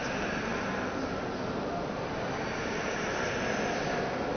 Vilnius Art11 fair - walk through
short walkthrough international Vilnius Art11 fair
July 2011